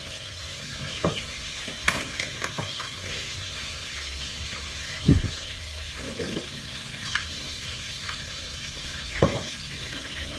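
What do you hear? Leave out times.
Veal sizzling steadily in oil in a stainless steel pot.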